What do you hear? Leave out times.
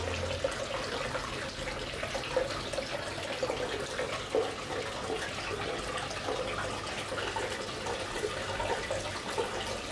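Hot-spring water pouring steadily from a rock spout into a stone open-air bath, a continuous splashing flow.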